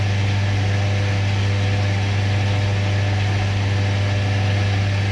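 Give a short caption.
Hoover DynamicNext front-loading washing machine running with its drum turning: a steady low motor hum with a faint whine above it and a hiss, plus a few knocks in the first two-thirds.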